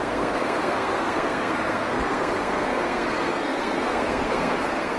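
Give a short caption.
Steady rush of a fast-flowing river, an even hiss of running water with no break.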